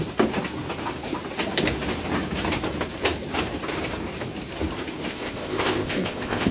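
Goats feeding at a trough of dry chopped forage: rustling and crunching of the straw, with scattered sharp knocks of hooves and heads against the wooden and metal trough as one goat climbs into it.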